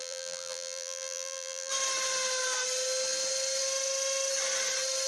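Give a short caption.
Homemade CNC machine's spindle motor running with a steady high whine and overtones.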